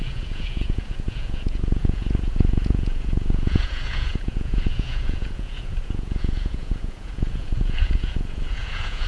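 Wind buffeting the microphone of a helmet camera while skiing downhill, a constant low rumble. Over it, skis hiss and scrape on the packed snow, loudest about three and a half seconds in and again near the end.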